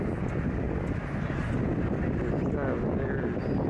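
Wind buffeting the microphone outdoors: a steady low rumble, with faint voices of people nearby.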